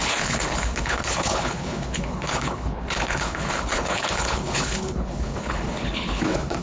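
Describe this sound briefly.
Plastic snack wrappers crinkling and rustling as packets are picked up and moved about in a cardboard gift box, in an irregular run of short crackles.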